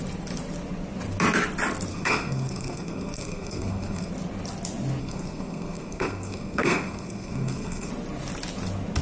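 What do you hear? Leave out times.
A metal spoon clinking and scraping against an aluminium baking pan while a thick ricotta-and-spinach filling is spread over lasagna sheets.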